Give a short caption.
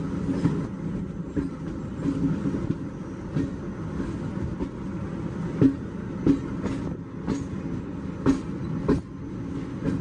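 Train running at speed, heard from aboard.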